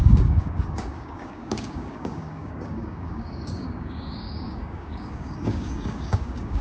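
Footballs being dribbled and stopped with the feet on a grass lawn: scattered soft taps and thuds. A brief low rumble comes at the start, and a bird chirps briefly in the middle.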